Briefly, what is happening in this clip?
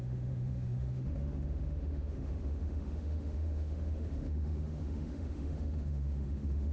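Diesel engine of a Sherp amphibious all-terrain vehicle running steadily, heard from inside the cab while the vehicle swims and comes ashore.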